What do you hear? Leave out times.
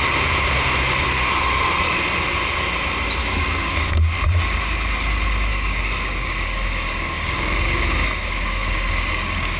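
Racing kart running at speed on a track, its engine and tyre noise picked up by a camera mounted on the kart.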